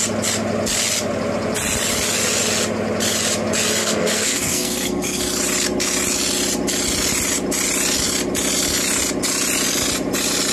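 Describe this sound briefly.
Compressed-air undercoating spray gun spraying textured bed-liner coating.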